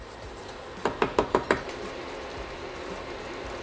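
A wooden spoon knocking against a stainless-steel pan about six times in quick succession, about a second in.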